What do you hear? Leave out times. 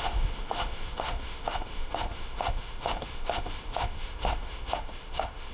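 Chef's knife dicing strips of raw horseradish root on a wooden cutting board.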